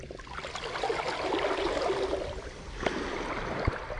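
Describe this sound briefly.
Shallow seawater sloshing and splashing, swelling and fading, with a few sharp knocks or splashes.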